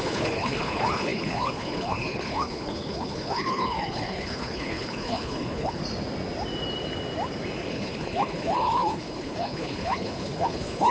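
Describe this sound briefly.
Birds calling: many short rising whistled notes and a few warbling ones, with higher chirps, over a steady high whine and a constant rushing hiss.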